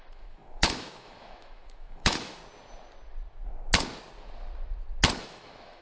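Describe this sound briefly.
American Tactical Omni AR-15 rifle fired semi-automatically.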